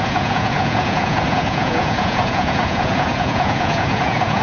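Small 6 hp, 650 cc diesel engine of a 1956 Ludwigsfelde DK 2002 L Dieselkarren platform truck idling steadily, with a rapid low rumble and a constant mid-pitched tone.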